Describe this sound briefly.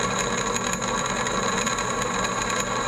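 Drill press motor running steadily while a freshly resharpened twist drill bit cuts into rusty square steel tubing, a steady whine with several held tones.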